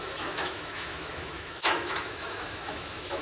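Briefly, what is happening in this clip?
Metal tool clinks and knocks against a generator radiator and its hose clamp as a spanner is worked.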